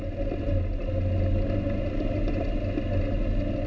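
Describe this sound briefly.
ATV (quad) engine running continuously while riding a rough, rocky dirt trail, with a steady low rumble that swells slightly as the throttle changes.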